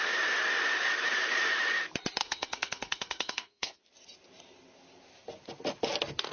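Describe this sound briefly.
Metalworking on an old steel motorcycle fuel tank in quick cuts.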